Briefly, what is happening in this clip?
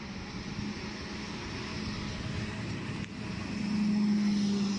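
Alstom Regiolis regional train passing close and pulling away.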